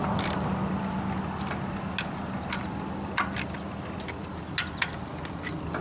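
Sharp little plastic clicks and taps, about eight spread over several seconds and some in quick pairs, as the electrical connectors on the ignition coils are pressed home and checked.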